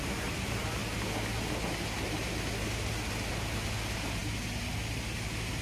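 JCB tracked excavator's diesel engine running steadily under load as it swings a bucket of sand to the truck: a steady low hum under a loud, even hiss.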